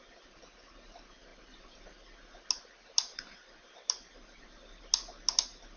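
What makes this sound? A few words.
computer mouse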